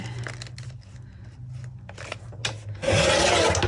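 Tim Holtz Tonic paper trimmer cutting a large paper envelope: a few light clicks and paper handling, then the blade carriage slid along the rail in one scraping cut of just under a second, about three seconds in.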